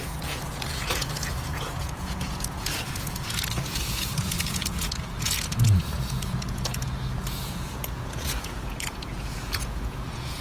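A person chewing a mouthful of breakfast burrito, with many small wet mouth clicks. A brief low hum of a voice comes about halfway through and is the loudest moment.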